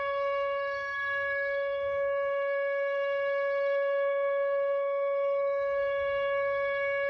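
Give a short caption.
Whelen Vortex R-4 Finback tornado siren sounding one steady, unchanging tone during its weekly test. The loudness dips briefly now and then as the rotating horn head turns away.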